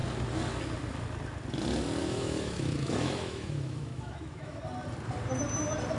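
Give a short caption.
A motor vehicle's engine running as it drives along a street, its pitch shifting with speed, over steady road and wind noise.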